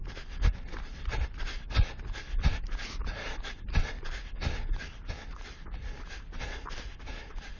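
A person breathing hard while running: quick, rhythmic panting breaths, with regular low thuds, strongest in the first half.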